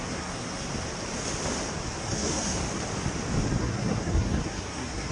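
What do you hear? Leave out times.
Steady roar of a big whitewater rapid on the Colorado River, heard from a raft running through it, with wind buffeting the microphone.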